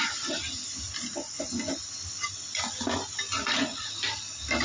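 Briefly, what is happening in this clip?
A metal utensil clinks and scrapes against a cooking pan again and again over the steady sizzle of potato pakoras frying in oil.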